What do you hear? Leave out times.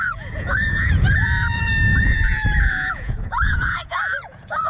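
A girl and a woman screaming on a catapult thrill ride.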